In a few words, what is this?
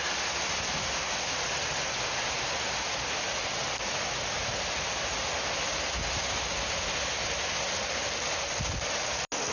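rain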